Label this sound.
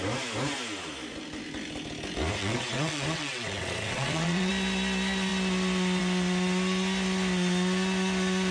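chainsaw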